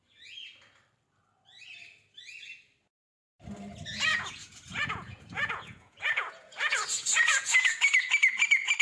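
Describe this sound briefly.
Small birds chirping and squawking.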